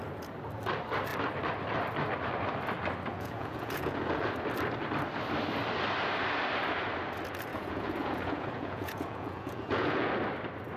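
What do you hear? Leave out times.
A fireworks barrage fired from the sides of a skyscraper.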